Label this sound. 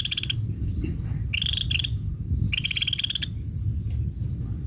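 songbird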